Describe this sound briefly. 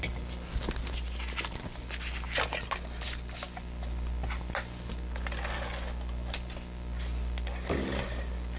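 An adhesive tape runner laying strips of tape on cardstock, with paper pieces handled on the desk: scattered light clicks and taps and a few short rasping strokes, faint over a steady low hum.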